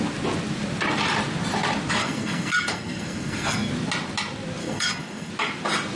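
Metal spatulas clinking and scraping against a frying pan of kimchi fried rice as it is stirred and spread out, a string of irregular sharp clinks.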